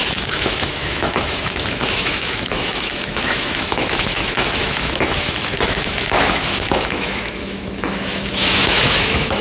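Footsteps on a hardwood floor: irregular soft knocks and clicks as someone walks through the rooms. A faint steady hum comes in near the end.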